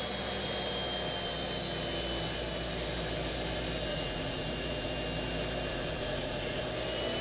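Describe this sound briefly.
DeWalt miter saw's motor starting and spinning up to a high steady whine while the blade cuts slowly through a wooden block.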